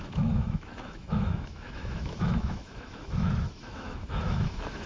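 A racing mountain-biker breathing hard and rhythmically from exertion, about one puff a second blowing on the microphone, over the steady rush of tyres on the trail.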